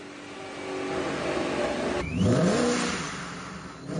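Supercharged Coyote 5.0 V8 of a 2022 Mustang GT with an ESS G3X centrifugal supercharger being revved in two short clips, first with a Precision blow-off valve, then, after a cut about two seconds in, with a Tial 2 psi blow-off valve. The revs climb, drop and climb again, with a bright hiss as the blow-off valve vents.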